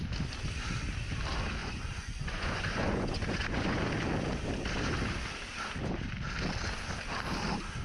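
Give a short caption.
Wind buffeting the camera microphone over the steady rumble and rattle of a mountain bike's tyres and frame on a dirt trail during a fast descent, swelling and easing as the speed changes.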